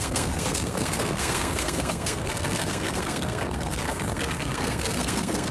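Wind buffeting the microphone at the open door of a moving express train, over the steady rumble of the coaches running on the track.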